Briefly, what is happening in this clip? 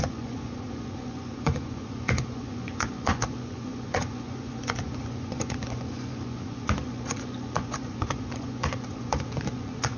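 Keys on a white MacBook's built-in keyboard pressed one at a time, slowly and with uneven gaps, as console commands are typed out. A faint steady hum runs underneath.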